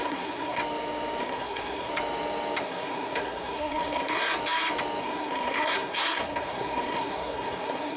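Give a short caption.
A 5.25-inch floppy drive running and reading.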